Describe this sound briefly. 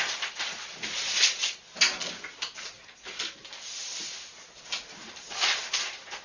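A plastic shower curtain and a black sheet rustling and crinkling as they are smoothed out and laid flat on the floor.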